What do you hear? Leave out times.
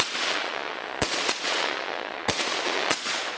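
Small consumer fireworks cake firing its shots one after another.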